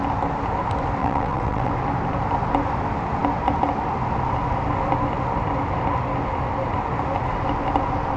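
Steady rushing wind noise on a GoPro in its housing, hanging in the air under a cluster of helium balloons. Light scattered ticks and knocks run through it.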